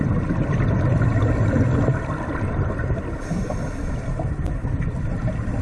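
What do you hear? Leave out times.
Underwater scuba dive sound: a steady muffled rumble with regulator breathing.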